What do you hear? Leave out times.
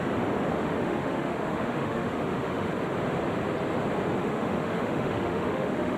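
A steady, loud din from hot-air balloon inflation equipment and a large crowd in a vast hangar, with no single sound standing out.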